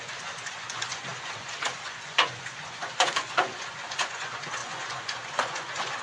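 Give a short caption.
Steady rain, an even hiss with irregular sharp drips and taps of drops scattered through it.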